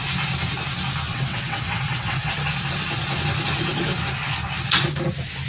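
Felt-tip marker scrubbing back and forth on paper, colouring in a drawn oval: a faint, steady scratchy rubbing that stops about four and a half seconds in. A few sharp clicks follow, the loudest near the end, as the marker is capped.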